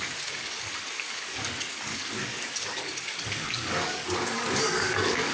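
Steady patter of rain, a crackly hiss of many small drops. Pig calls come in about three and a half seconds in.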